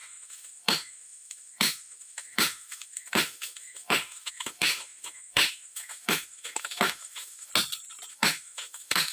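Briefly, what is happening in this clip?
Short, heavy parang (machete) chopping into the green wood of a weed tree's trunk.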